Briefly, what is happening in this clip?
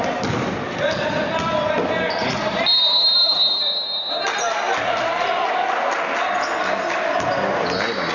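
Basketball bouncing on a hardwood gym floor during play, with players' and spectators' voices echoing through the hall.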